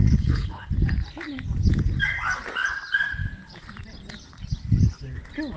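Small dog whining briefly in thin, high tones about one and a half seconds in, over irregular low rumbling bumps.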